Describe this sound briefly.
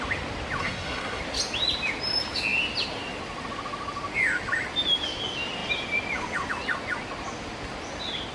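Forest birds chirping and calling, many short, quick calls one after another, over a steady background hiss.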